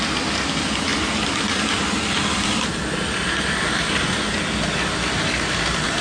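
HO scale model freight train running on sectional track: a steady rolling hum of the locomotive's motor and wheels, with a few faint clicks from the wheels over the rail joints.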